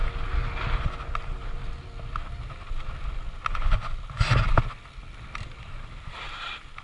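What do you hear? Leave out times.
Giant Reign 2 full-suspension mountain bike descending a rough dirt trail, heard from the rider's helmet.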